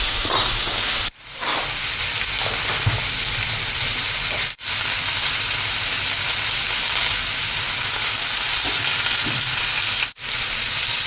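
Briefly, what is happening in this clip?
Sliced carrots and onion sizzling in oil in a non-stick frying pan, a steady hiss broken by a few sudden short gaps.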